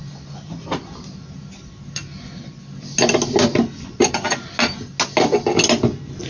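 Steel spanner clinking and clicking against a router's collet nut and insert plate as a small router bit is tightened into a quarter-inch collet. A few faint clicks come first, then a quick run of clinks in the second half.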